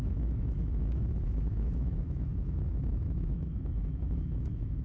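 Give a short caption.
Car being driven, heard from inside the cabin: a steady low rumble of engine and road noise.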